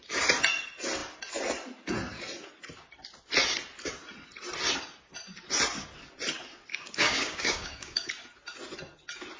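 Repeated slurping and chewing of noodles and saucy food eaten with chopsticks, one noisy slurp after another, with chopsticks and dishes clinking.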